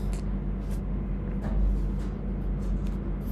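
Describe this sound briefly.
Steady low hum over background noise, with a few short faint clicks.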